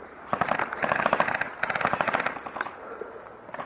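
Airsoft rifle firing on full auto in two rapid bursts, one straight after the other, as a fast string of sharp clicks.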